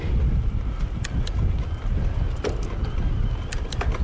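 Wind noise buffeting the microphone while riding a Mondraker electric mountain bike along a trail. A scattering of sharp clicks and knocks comes from the bike jolting over rough ground.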